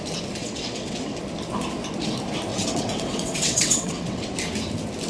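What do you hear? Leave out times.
Small dogs, chihuahuas among them, playing together and making dog noises.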